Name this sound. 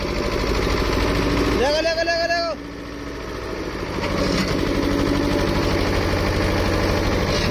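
tractor engine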